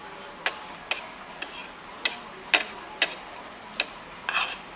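Cutlery clinking against a plate or bowl while eating: about eight sharp, irregular taps, some with a short ring.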